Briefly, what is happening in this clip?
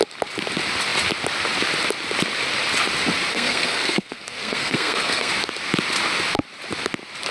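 Steady monsoon rain falling, with many close drops ticking near the microphone.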